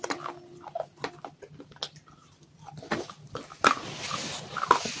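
Close-up crunching and chewing of baked clay pieces coated in wet clay paste: scattered sharp crunches, turning into denser, wetter chewing about four seconds in.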